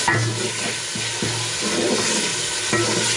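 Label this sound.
frying food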